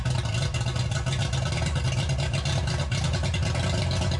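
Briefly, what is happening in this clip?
Mercury Pro Max two-stroke V6 outboard idling while flushed on a garden hose.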